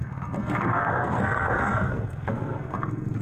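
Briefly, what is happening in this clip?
Sea water sloshing and splashing against the hull of a small outrigger boat, over a steady low hum, with occasional short knocks.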